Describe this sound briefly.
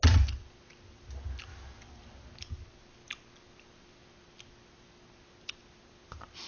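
Close-miked chewing of mouthfuls of gimbap, with chopsticks clicking and tapping on the food trays.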